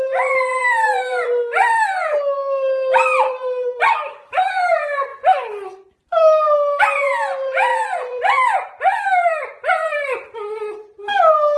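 Husky puppy howling: three phrases of short calls, each rising then falling in pitch, over a long held note that slides slowly downward, with a full stop about five and a half seconds in.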